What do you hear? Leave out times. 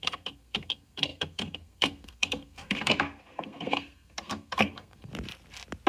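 Small plastic toy figures being handled and tapped against plastic toy furniture, making an irregular run of light clicks and taps.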